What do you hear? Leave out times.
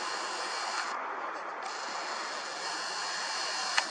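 Handling clicks from a Nikon Coolpix P1000 superzoom camera.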